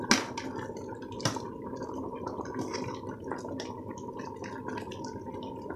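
Jackfruit curry simmering in an aluminium pot, bubbling and popping as it is stirred with a metal ladle. Two sharp knocks of the ladle against the pot stand out, the first under half a second in and the second about a second later.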